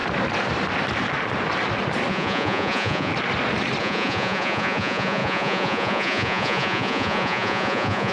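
Hooves of a Colombian criollo filly in the trocha gait striking a wooden sound board in a fast, even, unbroken run, loud and steady.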